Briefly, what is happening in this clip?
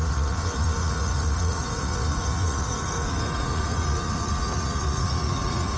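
Lennox Merit heat pump outdoor unit running in its defrost cycle: a steady low hum with a few steady tones and a hiss above it.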